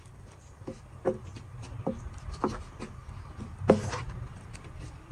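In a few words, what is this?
stirring spatula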